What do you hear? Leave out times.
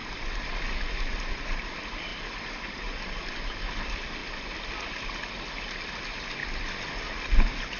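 Steady low rumble of wind and river water on a GoPro's microphone.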